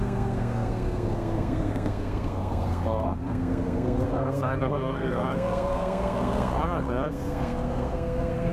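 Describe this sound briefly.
A BMW R1200 GS Adventure's boxer twin engine under way on the road.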